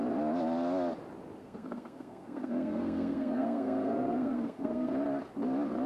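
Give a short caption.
Mini bike's small engine running under throttle in several on-and-off bursts, dropping back between them.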